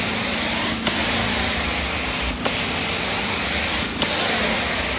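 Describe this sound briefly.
Hot-water extraction carpet cleaner working carpet through its wand.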